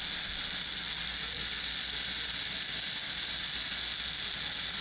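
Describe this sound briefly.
3Doodler 3D printing pen's motor and gear drive whirring as it pushes plastic filament through the heated nozzle.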